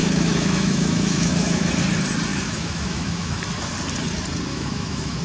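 A motor vehicle's engine hums steadily in the background and fades away over the first few seconds, leaving an even outdoor hiss.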